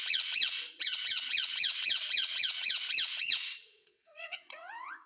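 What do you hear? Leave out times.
A caged rose-ringed parakeet (Indian ringneck) calling: several bursts of rapid repeated harsh squawking notes.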